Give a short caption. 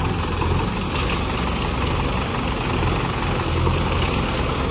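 A heavy diesel engine running steadily at low revs.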